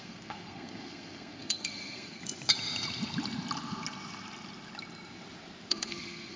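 Metal and glass altar vessels clinking: a few light knocks with short, high ringing, the loudest about three seconds in, during the purification of the chalice after Communion.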